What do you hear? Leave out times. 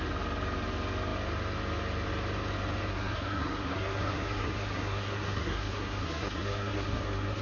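A 40 hp outboard motor driving a small boat, running steadily under way, with water rushing past the hull.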